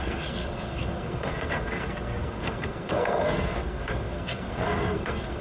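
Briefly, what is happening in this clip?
Workbench handling sounds.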